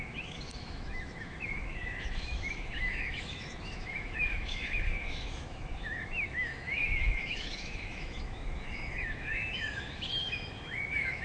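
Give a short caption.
Several birds chirping and singing in a continuous chorus of quick trills and short rising and falling calls, over a low steady rumble.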